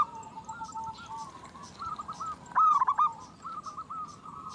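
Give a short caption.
Local zebra dove (perkutut) singing.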